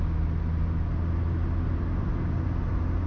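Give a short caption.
Mazda ND Roadster's four-cylinder engine running under way with tyre and wind noise, heard from inside the open-top cockpit.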